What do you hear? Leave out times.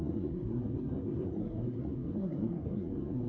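Steady cabin noise of a Boeing 737-800 in flight: an even, deep rush from its CFM56-7B engines and the airflow over the fuselage, heard inside the cabin.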